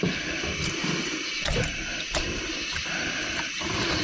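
A flathead catfish being handled on a boat floor while the hook is worked out of its mouth: four sharp knocks and thumps, the loudest about one and a half seconds in, over a steady high hiss.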